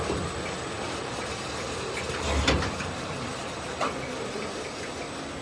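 Automatic multi-head liquid filling machine running, a steady mechanical hum broken by a few sharp clacks from its moving parts, the loudest with a low thump about two seconds in.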